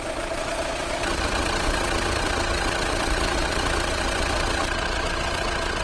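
Audi A4 B8's 2.0 TDI four-cylinder turbodiesel idling steadily, heard close up in the open engine bay, a little louder from about a second in. It is running again after a pressure-wash of the engine bay.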